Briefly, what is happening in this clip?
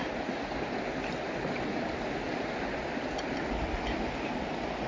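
River water flowing steadily over a stony bed.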